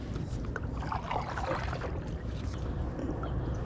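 Paddling a small boat: the paddle dipping and water splashing softly, a few splashes in the first half, over a steady low rumble.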